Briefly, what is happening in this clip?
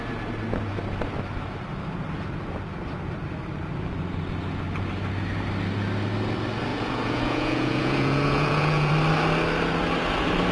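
Toyota MR2 Turbo's turbocharged four-cylinder engine heard from inside the cabin under acceleration out of a slow corner.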